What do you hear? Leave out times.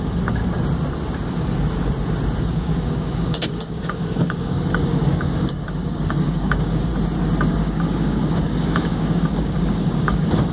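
Steady engine and wet-road noise heard from inside a moving vehicle's cab, with scattered light ticks.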